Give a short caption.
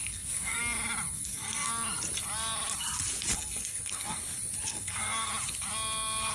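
Metal detector sounding on a target.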